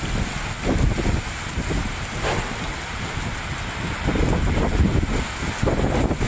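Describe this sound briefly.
Heavy rain pouring onto a flooded street, with gusts of wind buffeting the microphone in uneven low rumbles.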